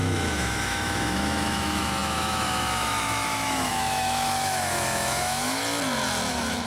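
Super stock two-wheel-drive Chevrolet pulling truck's engine running at high revs under full load as it drags the weight sled, its pitch surging and dipping several times.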